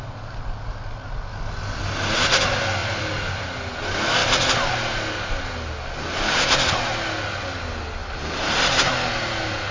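2020 Ford Escape's 1.5-litre turbocharged three-cylinder EcoBoost engine running and revved four times, about two seconds apart, the pitch rising and falling with each rev.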